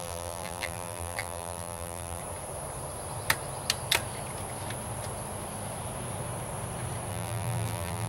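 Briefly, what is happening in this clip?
Scattered sharp clicks and snaps of a headlight bulb's retaining clips and the plastic headlight housing being handled as new retaining clips are fitted, over a steady high insect drone.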